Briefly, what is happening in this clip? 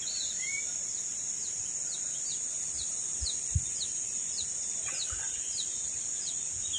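Steady high-pitched insect drone over open ground.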